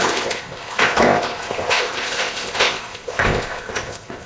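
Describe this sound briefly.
Footsteps and clothing rustle as two people get up and walk out, with the handling of a wooden door.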